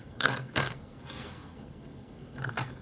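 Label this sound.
toy fan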